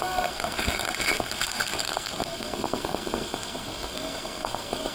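Paintball markers popping sporadically across the field, mostly faint, with one sharp nearby shot about half a second in.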